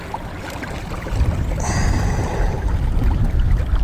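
Wind buffeting the microphone on an open boat: a loud, steady low rumble that grows stronger about one and a half seconds in, with a brief stretch of hiss over it.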